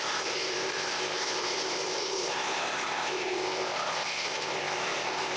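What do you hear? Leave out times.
Challenger MT765B tracked tractor's diesel engine running steadily under load while pulling a three-furrow plough, with a high whine over the engine note. The sound shifts abruptly a few times as the shot changes.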